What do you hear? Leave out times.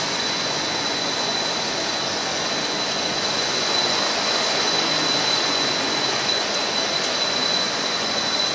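KINGJIME KJH40-3x1600 cut-to-length line for stainless steel sheet running.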